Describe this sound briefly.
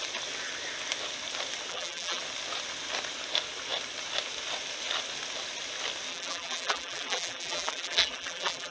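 Sliced bell peppers and onions sizzling in olive oil in a frying pan over medium heat: a steady hiss with frequent sharp crackles.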